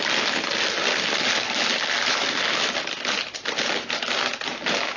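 Potato-chip bag crinkling and crackling continuously as it is handled and opened, dying down near the end.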